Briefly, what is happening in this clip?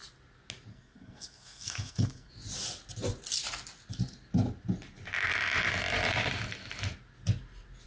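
Hands handling kitchen knives and a knife box on a plastic cutting board: scattered taps, clicks and knocks.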